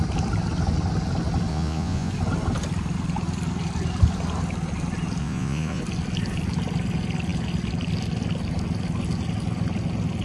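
Water trickling and lapping along a small boat's hull over a steady low rumble, with a single thump about four and a half seconds in.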